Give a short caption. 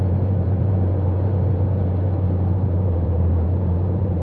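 Steady road noise inside a car cruising at freeway speed: a constant low hum under an even hiss.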